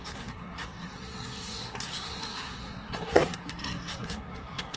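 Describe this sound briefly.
Red marker tip tapping and scratching on paper, making many faint irregular clicks over a steady low hum.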